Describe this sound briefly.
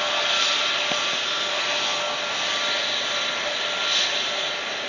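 Airbus A321neo's two turbofan engines at low taxi thrust: a steady high whine over a broad rumble, fading somewhat as the airliner turns away onto the runway.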